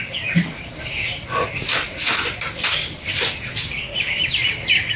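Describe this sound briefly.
Small birds chirping faintly, with crisp short cutting strokes as a cabbage is shredded against a bonti, a fixed curved blade.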